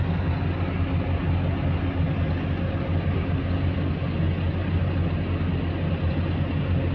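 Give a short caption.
Heavy diesel tipper truck engine idling steadily, heard from inside the cab.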